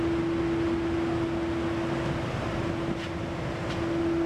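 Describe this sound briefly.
Steady machine hum and noise of a workshop, with one constant droning tone.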